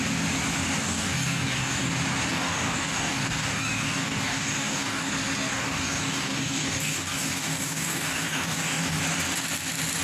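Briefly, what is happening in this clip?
Manual stick (arc) welding on steel beams: the electrode's arc crackles and sizzles steadily, over a steady low hum.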